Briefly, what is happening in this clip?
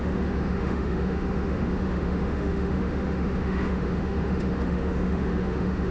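HEPCO backhoe loader's diesel engine idling steadily with an even low hum.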